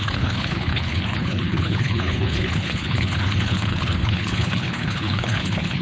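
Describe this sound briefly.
Light rain falling on leaves and wet ground: a steady hiss dotted with fine drip ticks.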